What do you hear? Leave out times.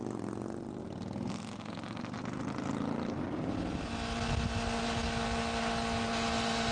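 Motorcycle engine running at a steady cruise, heard from on board.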